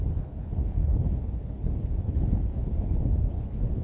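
Wind buffeting an action camera's microphone on open water: a loud, steady low rumble.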